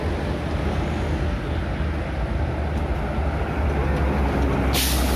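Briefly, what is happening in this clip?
Trucks passing on a hill road, their engines giving a steady low rumble.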